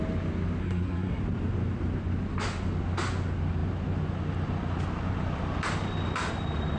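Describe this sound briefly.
Street traffic.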